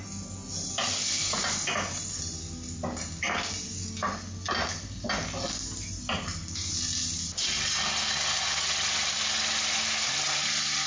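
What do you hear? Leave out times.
Butter and minced garlic sizzling in a stainless steel pan while a wooden spoon stirs, knocking and scraping against the pan.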